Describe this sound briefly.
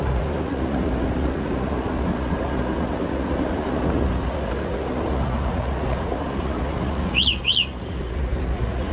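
City traffic with a steady low rumble of wind on the microphone from riding an e-bike.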